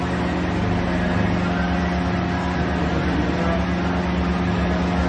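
Steady low hum with a rumble beneath it, unchanging throughout, typical of a room's machinery or ventilation noise.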